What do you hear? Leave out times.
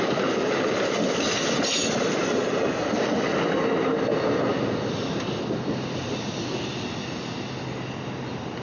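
NJ Transit Multilevel double-deck passenger coaches rolling past, wheels clattering over the rail joints.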